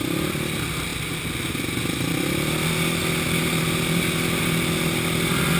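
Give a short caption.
Racing quad bike engines running hard, the pitch climbing in steps as the quad accelerates down the track.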